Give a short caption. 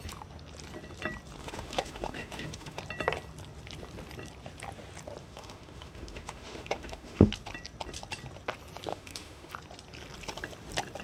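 Two dogs eating kibble mixed with chopped sweet potato and bell pepper from a ceramic plate, close to the microphone: irregular chewing and crunching with small clicks of food and teeth against the plate.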